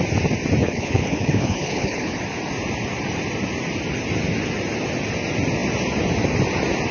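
Ocean surf breaking and washing up onto a sand beach, a steady rushing hiss of waves and foam. Wind buffets the microphone throughout.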